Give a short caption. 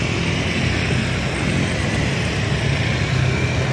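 Road traffic: a motor vehicle passing.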